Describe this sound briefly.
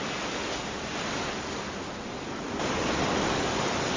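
Sea surf washing onto a beach.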